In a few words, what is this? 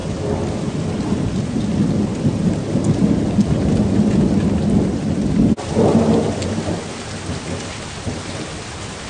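thunderstorm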